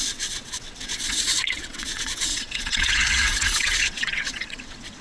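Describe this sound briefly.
Water churning around an underwater camera, heard muffled through its housing.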